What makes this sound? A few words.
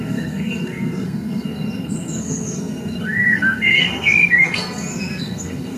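bird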